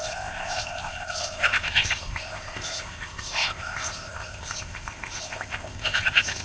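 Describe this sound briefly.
Babbler calls.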